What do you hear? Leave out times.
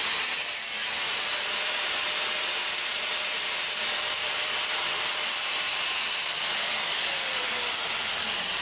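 Angle grinder grinding into a steel socket clamped in a bench vise.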